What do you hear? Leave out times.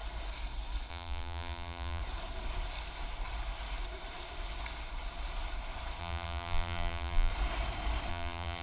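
Wind buffeting the microphone and water rushing along an A-Class catamaran's hulls as it sails.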